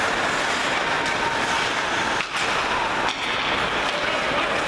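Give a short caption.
Steady, noisy ice-rink ambience during a hockey game in play, an even hiss with no voices standing out and a couple of brief drops in level.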